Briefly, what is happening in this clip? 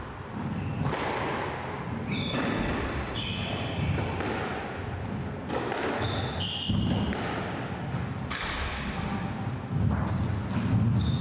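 Squash rally.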